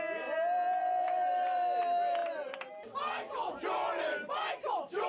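Excited people yelling in celebration: a long held shout lasting about three seconds, then a run of short excited shouts.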